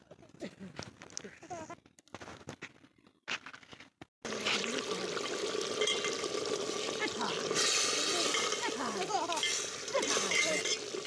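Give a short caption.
A few faint clicks over near quiet.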